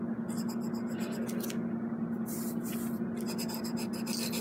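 An orange coloured pencil scratches across paper in rapid back-and-forth shading strokes, coming in runs with short pauses, as an area of a drawing is coloured in.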